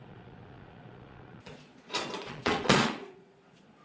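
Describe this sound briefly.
A steady low hum.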